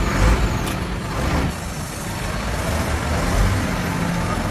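Steady low engine rumble with a noisy hiss over it, and a couple of faint clicks about a second in.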